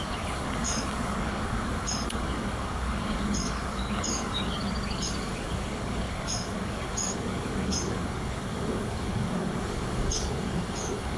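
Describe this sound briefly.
Birds chirping.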